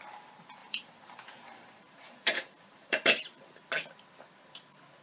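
Close-miked drinking from a paper cup: several short, separate sips and swallows, with small mouth clicks between them.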